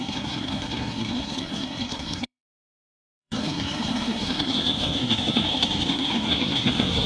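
A drag-race car's engine running steadily at idle. The audio cuts out completely for about a second, roughly two seconds in, then comes back a little louder.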